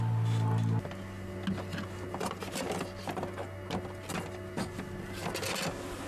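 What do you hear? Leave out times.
Portable power station running as backup power.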